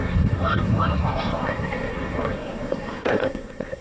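A starter's pistol fires once, a little over three seconds in, starting a track race: a single sharp crack with a short echo, after voices talking.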